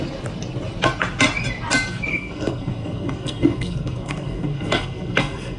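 Close-miked eating sounds: wet chewing and lip smacks on a piece of chicken, with irregular sharp clicks and a few light clinks of a fork and spoon against a ceramic plate.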